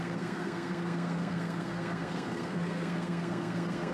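Bombardier Toronto Rocket subway train heard from inside the car as it pulls away from a station: a steady low hum over continuous running noise.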